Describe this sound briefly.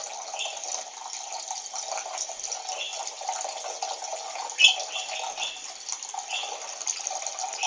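Water running steadily from a bathroom sink tap.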